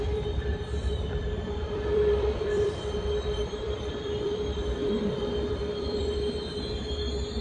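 Diesel Coaster commuter train running at the station platform: a steady low rumble with a steady, held high tone over it.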